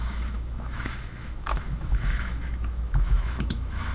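A few faint computer-mouse clicks over a low steady hum, as the browser window is grabbed and dragged to resize it.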